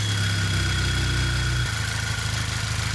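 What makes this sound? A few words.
car engine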